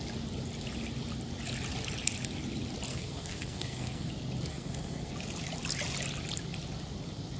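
Small waves lapping and washing over a pebble beach, with faint crackling in the stones, over a low steady hum. The washing grows a little louder near the end.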